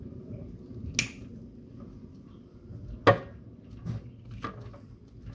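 Plastic cable ties being snipped off with pliers: two sharp snaps about two seconds apart, then a couple of fainter clicks.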